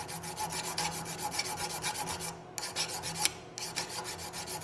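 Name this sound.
hand file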